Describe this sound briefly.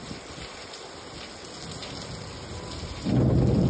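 Steady rain falling, with thunder.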